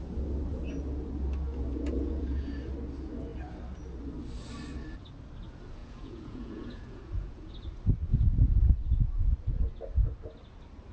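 A pigeon cooing, a few low repeated phrases, over a steady wind rumble on the microphone. About eight and a half seconds in comes a run of heavy low bumps and thumps.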